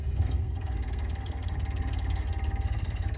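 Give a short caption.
Yanmar inboard marine diesel cranked on the starter and catching from cold, running with a steady rapid clatter.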